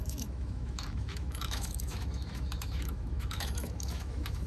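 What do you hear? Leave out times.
Coins being fed into a drinks vending machine's coin slot: a run of small metallic clicks and clinks over a steady low rumble.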